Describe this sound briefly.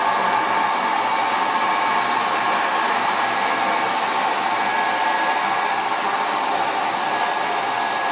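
BEcom BE-PM-60 60-quart planetary mixer running steadily at its third, highest speed, its bowl empty: an even motor and gear whir with a constant hum.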